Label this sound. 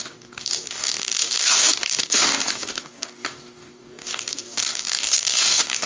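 foil wrapper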